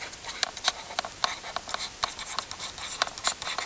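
A stylus writing by hand on a tablet screen: an irregular run of light ticks and short scratches as a word is written.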